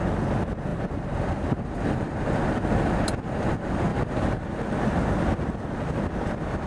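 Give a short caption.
Steady road and engine noise of a moving car, heard from inside the car.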